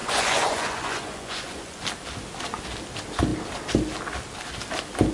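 Paper towel rustling as it is spread over sliced green tomatoes, then hands patting and pressing it down on a wooden cutting board, several soft thumps, to blot the juice from the salted slices.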